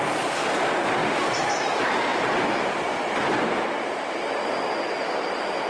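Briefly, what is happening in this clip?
A Tokyu 5050-series electric commuter train rolling past on a curve, its wheels clacking over the rail joints.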